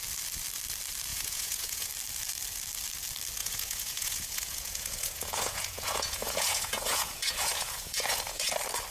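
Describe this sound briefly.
Salted water sizzling off piñon nuts in a frying pan over a wood-burning stove, a steady hiss.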